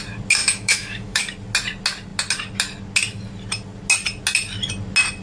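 Light clinks of a small ceramic bowl and a metal fork against a china plate, a quick irregular string of small clicks about three a second, as oyster sauce is emptied out of the bowl.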